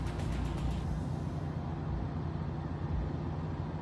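Off-road 4x4's engine running steadily with a low hum. A fast, even high ticking stops about a second in.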